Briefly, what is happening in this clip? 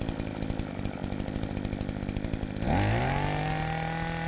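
Maruyama BCS20CSN brush cutter's small two-stroke engine running.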